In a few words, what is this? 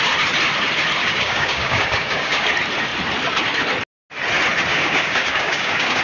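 hailstorm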